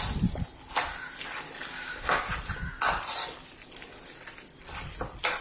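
Metal spoon stirring a thick, wet batter of ragi flour, sprouted moong dal and chopped vegetables in a bowl, a steady squelching mix with a few sharper clicks along the way.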